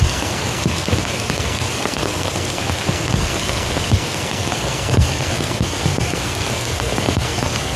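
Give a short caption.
Heavy rain falling steadily, with many drops striking the fabric of an umbrella held overhead as a dense stream of small taps.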